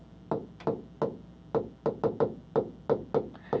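Stylus tapping against the glass of a touchscreen display while handwriting a word: a quick, uneven run of light taps, about four a second.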